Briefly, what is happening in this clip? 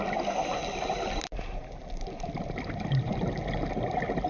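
Scuba diver breathing through a regulator underwater.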